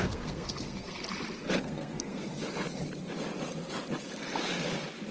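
Steady rush of sea and wind noise on the microphone at the shoreline, broken by a few sharp knocks, one just under one and a half seconds in.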